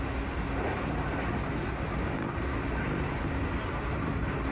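Keihan 3000 series electric train running at speed: a steady rumble of wheels on rail with a faint steady hum, and a single click about halfway through.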